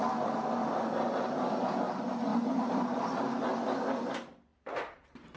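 Cordless drill running steadily at speed as it bores through a fiberglass widebody fender to widen a mounting hole. It stops about four seconds in, and a brief burst of sound follows.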